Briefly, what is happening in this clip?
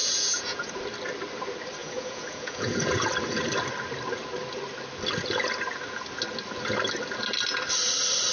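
A scuba diver breathing through a regulator, heard underwater.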